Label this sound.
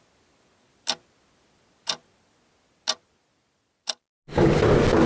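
clock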